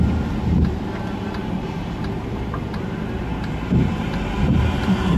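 Windscreen wipers sweeping across a rain-wet windscreen, heard inside the car: two short swishes near the start, a pause, then three more near the end. Under them run a low engine hum and faint ticking of raindrops on the glass.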